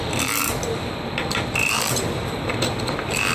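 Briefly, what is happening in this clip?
Small hex wrench tightening the barrel fitting of a takedown Daisy Legacy .22 rifle: faint, scattered clicks and short scrapes of metal tool on metal parts as it is turned a bit at a time.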